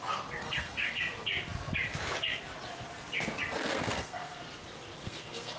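Rustling of prayer plant leaves and a plastic pot being handled as a clump of the plant is lowered into the pot, in short scuffs, with one louder rustle about four seconds in and a sharp click near the end.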